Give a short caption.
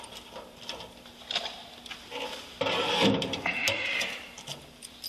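Handling of a wall-mounted metal key lockbox: scattered metallic clicks and clatter.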